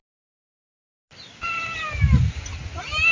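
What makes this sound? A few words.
cat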